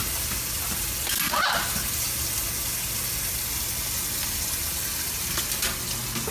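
Kitchen tap running steadily into a stainless steel sink, a constant hiss. About one and a half seconds in there is one short, loud burst of noise as a blue-and-gold macaw scrambles and flaps at the sink, with a few faint taps near the end.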